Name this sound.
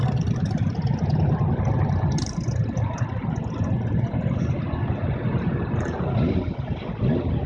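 motorcycle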